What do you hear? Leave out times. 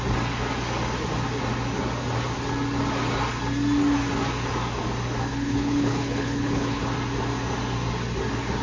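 Build-A-Bear stuffing machine's blower running, blowing fiberfill into a teddy bear held at its nozzle: a steady hum.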